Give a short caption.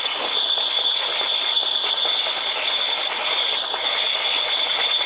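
Vapor honing cabinet's blast nozzle spraying a wet abrasive slurry with compressed air onto a carburetor body: a steady hiss with a high whistling tone running through it.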